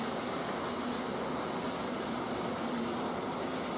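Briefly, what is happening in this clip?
TX Logistik Siemens Vectron (class 193) electric locomotive hauling an intermodal freight train passes close by. The sound grows as it approaches.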